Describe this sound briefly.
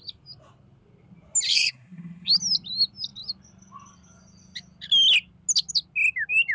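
Oriental magpie-robin (kacer) singing: a fast, varied string of chirps and whistles broken by short pauses, with a few loud harsh notes.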